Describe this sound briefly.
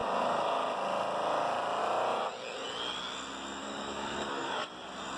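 Makita electric angle polisher with a yellow cutting pad running against an aluminum truck drive wheel during the first-cut polishing stage.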